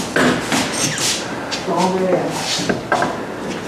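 A sharp click, then a few lighter clicks, from metal glazing tongs and a freshly glazed pottery bowl being handled on a worktable. Quiet voices come in about two seconds in.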